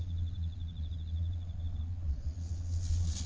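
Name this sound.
insect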